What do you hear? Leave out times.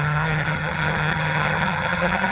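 Rotax Max 125cc two-stroke kart engine heard close up from on board, revving hard along the straights and dropping in pitch for the corners.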